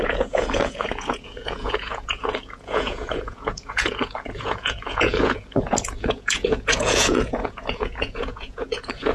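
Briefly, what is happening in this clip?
Close-miked eating: a person biting and chewing braised meat in chili oil, a dense run of short, irregular mouth clicks and smacks.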